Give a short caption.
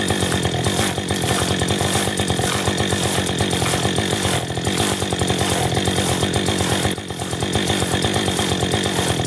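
Old-style crosscut saw rasping through a log in steady back-and-forth strokes.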